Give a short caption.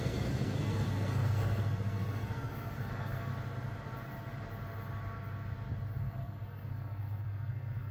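Train of steel ballast hopper wagons rolling past on the rails, with the Korail 4400-class diesel locomotive's engine droning at full throttle (notch 8) ahead of them.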